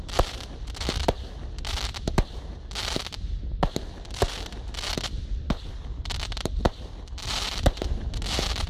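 Aerial fireworks going off in a display: a run of sharp bangs at irregular intervals, one or two a second, with stretches of crackling from the bursting effects between them.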